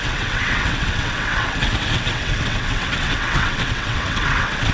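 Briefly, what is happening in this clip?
Wind rushing and buffeting over the microphone on a Yamaha FZ-07 motorcycle at cruising speed, with the steady run of its parallel-twin engine and tyre roar underneath.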